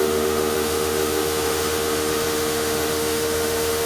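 A motor engine revs up and then holds a steady pitch, over the hiss of heavy rain.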